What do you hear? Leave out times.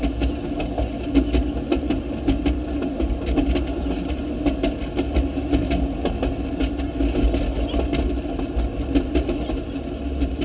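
Railroad speeder's small engine running steadily as the car travels along the track, with frequent clicks from the wheels on the rails.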